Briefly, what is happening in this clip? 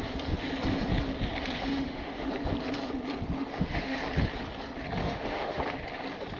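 BMC Twostroke AL 2 hardtail mountain bike ridden fast on dirt singletrack. Wind rushes over the camera microphone and the tyres roll over the dirt, with a steady hum and frequent short knocks and rattles from bumps.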